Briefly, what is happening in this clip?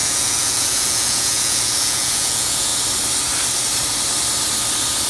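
Steady hiss of a Craftsman air spray gun spraying thinned white pre-catalyzed lacquer onto a maple cabinet door, with the air valve choked nearly shut for shading.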